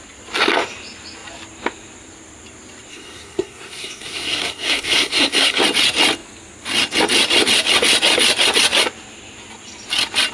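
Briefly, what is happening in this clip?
Hand saw cutting through a thick anting putri (Wrightia religiosa) root on a wooden block. It goes in three spells of quick, even back-and-forth strokes.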